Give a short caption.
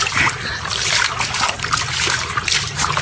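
Water splashing and sloshing in a plastic tub as a French bulldog moves about in it, with many short sharp splashes.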